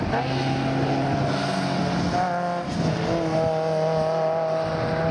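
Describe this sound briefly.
Several Caterham Seven race cars' four-cylinder engines running hard at racing speed. The engines overlap, their pitch rising and falling as the cars accelerate, shift and pass by.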